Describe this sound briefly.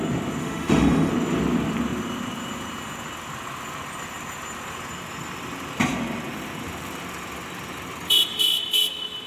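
Ashok Leyland tipper truck's diesel engine running.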